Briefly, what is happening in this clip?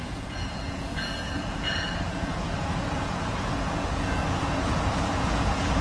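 Approaching BNSF GE ET44C4 diesel locomotives pulling a stack train, their V12 diesel engine rumble growing steadily louder as they near. A thin, steady high whine joins in the later part.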